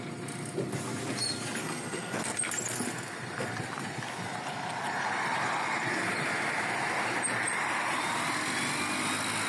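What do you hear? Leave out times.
MAZ-103 city bus at a stop, its engine running.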